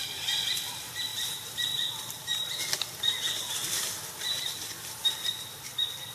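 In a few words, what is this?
animal chirps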